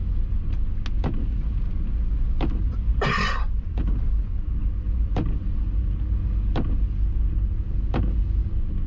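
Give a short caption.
Cabin sound of a 2005 Subaru Forester X driving on snow tyres: steady engine and tyre rumble.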